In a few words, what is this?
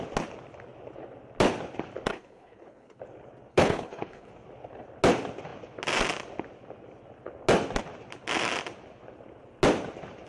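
fireworks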